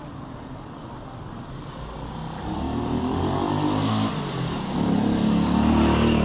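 A motor vehicle approaches and passes close by, its engine growing louder from about two and a half seconds in and loudest near the end.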